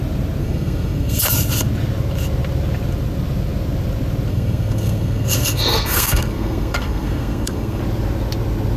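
A steady low background hum, with a few faint clicks; the loudest comes about six seconds in.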